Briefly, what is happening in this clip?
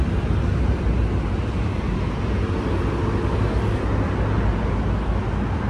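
Steady road traffic noise from a busy multi-lane city road, with cars and motorbikes passing.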